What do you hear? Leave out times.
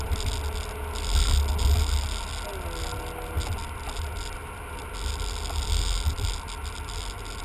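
Cabin noise of a BMW sedan being driven: a steady low rumble of road and engine noise that swells and fades, with a faint engine tone that slides up and down as the revs change a few times.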